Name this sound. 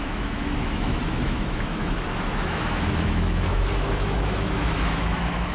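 traffic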